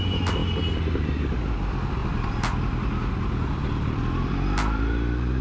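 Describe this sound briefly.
Kawasaki Z900's inline-four engine and exhaust on the move.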